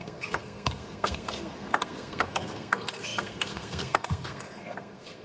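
Table tennis rally: the ball clicking sharply off the rackets and the table in quick, irregular alternation, a dozen or more hits.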